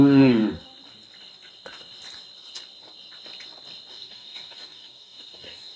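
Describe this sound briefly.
Steady high chirping of crickets, with faint clicks of chewing and mouth sounds from someone eating pork and rice by hand.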